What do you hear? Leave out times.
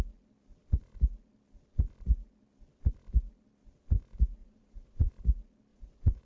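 A heartbeat.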